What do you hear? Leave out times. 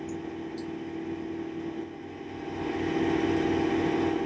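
Steady mechanical hum made of several fixed tones.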